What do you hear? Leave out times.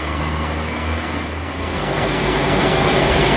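Scania N310UA articulated bus.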